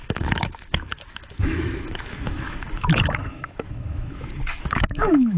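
Water sloshing and splashing around a camera held at the sea surface, dipping in and out, with bubbling gurgles and sharp splashes, and a short falling tone near the end.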